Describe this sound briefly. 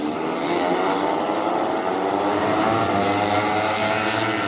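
Racing motorcycles passing at high revs, their engine pitch climbing through the gears.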